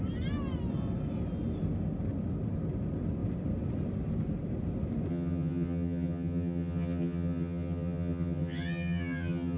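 Steady low rumble of an Airbus A321's engines and rushing air, heard inside the cabin during the climb after takeoff. Twice, just after the start and again near the end, a short high cry falls in pitch over the rumble.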